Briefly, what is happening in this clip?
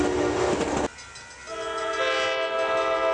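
Diesel locomotive air horns sounding long blasts, each a chord of several steady tones, cut together from different recordings so the horn changes abruptly several times.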